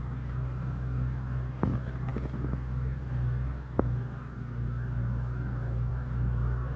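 Tractor engine running steadily with a low drone as it climbs along the ridge, with a quick cluster of clicks about two seconds in and a single sharp click about four seconds in.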